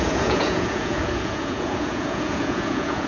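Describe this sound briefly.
Kintetsu electric commuter trains passing through a station without stopping, their wheels running over the rails in a steady rumble.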